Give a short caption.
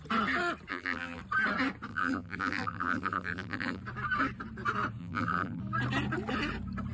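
Domestic ducks quacking loudly and almost without a break, a dense chorus of honking calls.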